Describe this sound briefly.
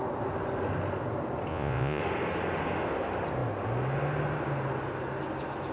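Airbus A340-600's four Rolls-Royce Trent 500 jet engines running as the airliner rolls past: a steady rumble and rush.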